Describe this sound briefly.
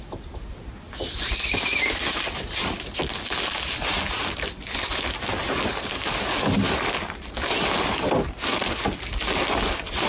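Rightline truck-bed tent's nylon fabric rustling and crinkling as a tent pole is threaded through its sleeve.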